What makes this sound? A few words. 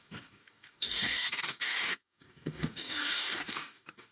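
cordless drill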